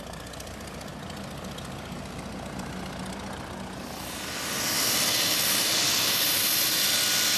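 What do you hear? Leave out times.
Cessna 208B Grand Caravan's Pratt & Whitney PT6A turboprop engine and propeller running as the aircraft lands and taxis.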